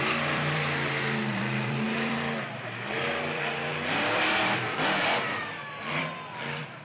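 Monster truck engine revving hard as the truck drives across the dirt track, its pitch rising and falling with the throttle several times and loudest a little past the middle.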